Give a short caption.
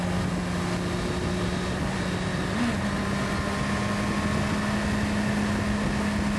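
Sport motorcycle's inline-four engine running at a steady high-speed cruise around 6,000 rpm, heard from the rider's seat under heavy wind rush. The engine note holds one nearly steady pitch for most of the stretch.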